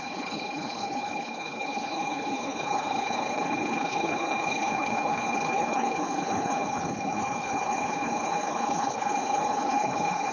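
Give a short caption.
A Shinkansen bullet train running close past the platform: loud rushing noise of the train with a slowly rising whine as it picks up speed.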